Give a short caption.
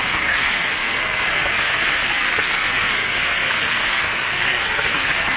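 Steady hiss of static on the Mercury capsule's radio voice channel.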